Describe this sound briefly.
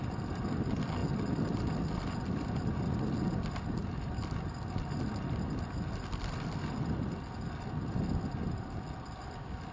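Steady low rumble of a bicycle ride in city traffic, picked up by a handlebar-mounted camera's microphone: road and wind noise mixed with the engines of cars and vans alongside.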